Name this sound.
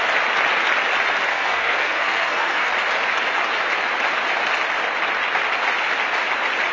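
applause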